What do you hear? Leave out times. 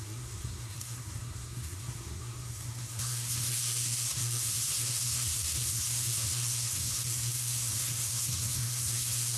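Seafood sizzling on a teppanyaki steel griddle as it is stirred and turned, with a few light clicks of the metal spatulas.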